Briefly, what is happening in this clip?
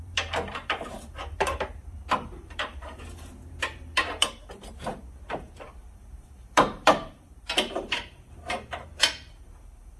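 Steel pry bar levering at a car's front lower control arm, giving irregular metal clanks and knocks as the bar shifts and bites against the arm and its mounting.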